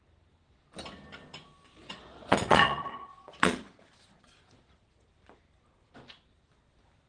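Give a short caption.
Metal clanking from the loaded weight of a cable-and-pulley vector wrench setup.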